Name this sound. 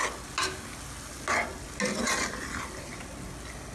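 spoon stirring pot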